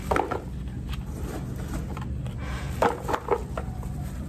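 Lumps of charcoal knocking and clattering as they drop into a plastic plant pot: one knock about a third of a second in, then a quick cluster of three or four about three seconds in.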